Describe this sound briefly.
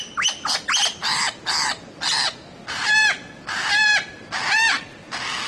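Bird-of-paradise (cendrawasih) calling.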